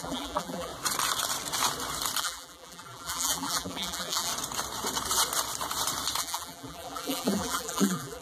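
Garlic being peeled by hand: dry papery skins crinkling and tearing in irregular small crackles.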